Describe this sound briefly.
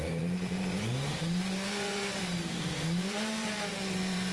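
2007 Yamaha YZF-R1's 998 cc inline-four breathing through its standard twin under-seat silencers.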